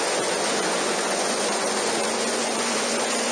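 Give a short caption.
Honda NC700 motorcycle cruising at expressway speed: loud, steady wind rush over the microphone with a steady low hum from its parallel-twin engine underneath.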